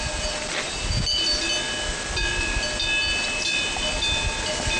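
Several bells ringing irregularly at different pitches, each strike ringing on and overlapping the next, with an occasional low rumble.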